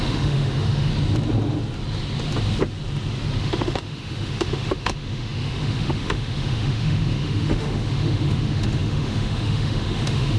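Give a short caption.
Steady rush of airflow around a glider's canopy, heard from inside the cockpit on the landing approach.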